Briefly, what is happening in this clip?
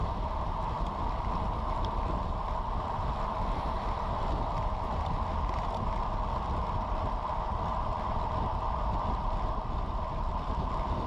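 Steady wind rush and road noise on a bicycle-mounted action camera riding at about 30 mph, with a steady hum from the tyres on the asphalt.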